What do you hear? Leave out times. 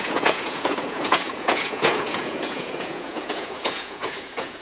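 Alco RS11 diesel locomotive's multi-note air horn sounding a short blast.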